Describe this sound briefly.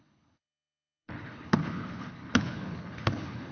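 A basketball bouncing on a hardwood court floor.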